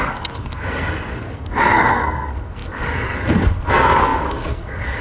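A man gasping and breathing hard in pain after falling, two heavy breaths about two seconds apart, with a few light knocks and rustles between.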